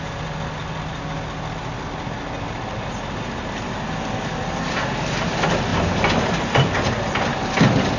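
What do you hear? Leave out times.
Liebherr R974B crawler excavator's diesel engine running steadily while it loads a dump truck. Bucketloads of soil and stones clatter and rumble into the truck's steel dump body.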